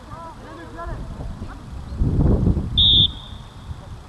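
A referee's whistle blown once, a short sharp blast about three seconds in that is the loudest sound, trailing off faintly. Before it, distant shouts from players on the pitch and a low rumble.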